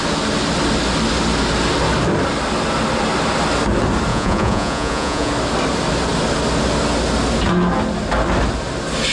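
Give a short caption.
Steady rushing noise of a commercial kitchen dish station.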